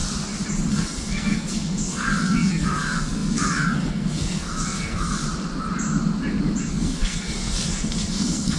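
Harsh, caw-like animal calls repeating about once a second over a steady low rumble.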